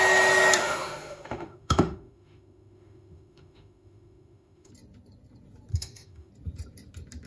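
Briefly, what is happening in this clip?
Hand-held electric heat gun blowing steadily with a whine from its motor.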